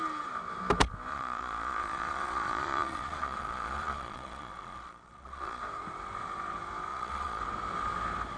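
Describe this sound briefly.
Yamaha R15 V4's 155 cc single-cylinder engine accelerating hard through the gears, its pitch rising in several sweeps.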